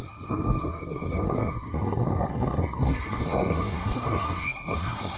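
Fire engine siren sounding one long wail that sags slowly in pitch and climbs back up, over the rumble of road traffic.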